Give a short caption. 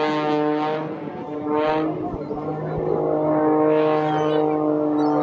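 Pitts Special aerobatic biplane's piston engine and propeller, droning loudly overhead.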